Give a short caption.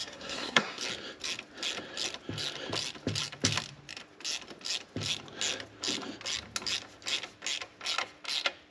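Hand ratchet wrench clicking steadily as new bolts are run in on an engine's aftercooler housing.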